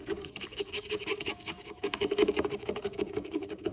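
Paper rustling and scratching: quick light crackles as a savings-challenge book and its pages are handled, over a steady low hum.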